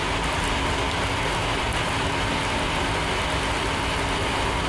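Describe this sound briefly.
Water boiling in a glass jar on a submerged string of solar-powered semiconductor diodes used as a heating element: a steady hiss of bubbling.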